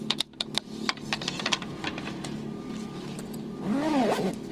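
Light, irregular clicks and taps as a kitchen knife is handled against a padded zippered soft case, over a steady low hum. A short voice-like sound comes about four seconds in.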